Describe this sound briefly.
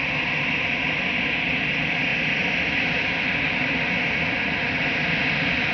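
Twin jet engines of an Airbus A319 airliner running with a steady roar and whine.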